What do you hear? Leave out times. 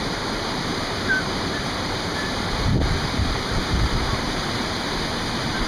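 Mountain stream rushing over boulders and small cascades, a steady rush of water.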